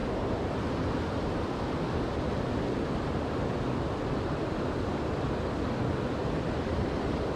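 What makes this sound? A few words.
stream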